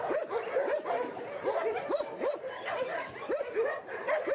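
Many shelter dogs barking and yelping at once, a dense chorus of short overlapping barks that never lets up.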